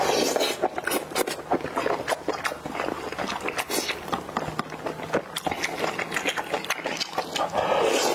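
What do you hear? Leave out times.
Close-miked eating: slurping of wide glass noodles from spicy hotpot broth and wet chewing, a dense run of smacks and clicks that swells several times.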